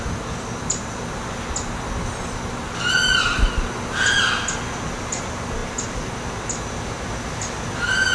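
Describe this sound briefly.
Limpkin giving its loud, wailing calls in three bouts.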